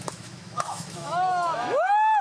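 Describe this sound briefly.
Pickleball rally: a quick series of sharp pops as paddles strike the plastic ball and the ball bounces on the hard court.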